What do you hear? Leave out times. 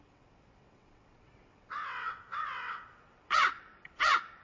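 Crow cawing: two drawn-out harsh caws.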